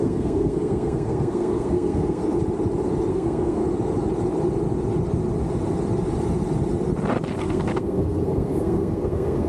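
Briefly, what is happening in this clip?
Wind rushing over the microphone and a street luge's wheels rolling on asphalt at speed, a steady rushing noise.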